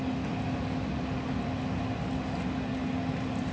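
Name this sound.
machine hum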